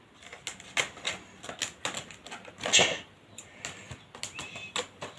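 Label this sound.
scissors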